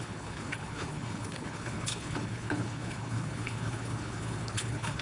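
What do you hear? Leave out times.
A person chewing a mouthful of rice noodles and grilled pork close to the microphone.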